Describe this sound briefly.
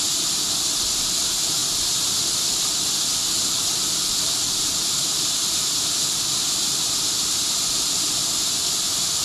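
Waterfall cascading down rock slabs into a pool, a steady high hiss of falling and splashing water that does not change.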